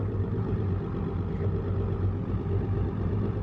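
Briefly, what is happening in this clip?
Boat outboard motor idling steadily, a constant low hum that does not change.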